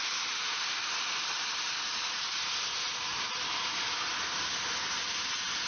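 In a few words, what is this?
steam locomotive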